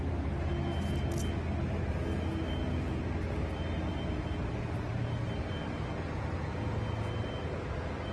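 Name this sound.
reversing alarm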